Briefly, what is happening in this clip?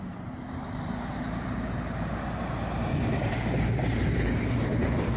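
Heavy lorries passing close by on the road, one after another: two long swells of diesel engine and tyre noise that rise and fade.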